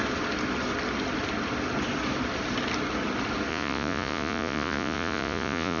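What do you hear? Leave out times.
Penne and sausage simmering in a reducing broth gravy in a stainless steel skillet, a steady bubbling sizzle as the water boils off.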